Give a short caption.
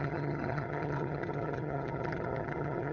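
Wind rushing over a handlebar-mounted camera's microphone as a road bike descends at speed: a loud, steady roar.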